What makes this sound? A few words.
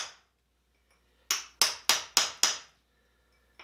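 hammer and chisel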